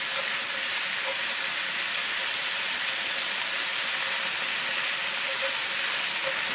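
Chopped cabbage and ground pork sizzling steadily in a frying pan over a weak cassette gas stove, with occasional stirring. The wilting cabbage is giving off water.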